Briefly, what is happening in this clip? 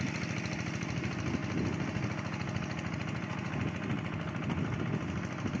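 Single-cylinder Kubota RD85 diesel engine of a Quick G1000 hand tractor running steadily under load as it drags a levelling board through a flooded rice paddy.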